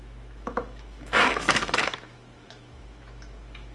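A light click, then a little over a second in a short burst of plastic packaging crinkling as the cookie pouch is handled and turned.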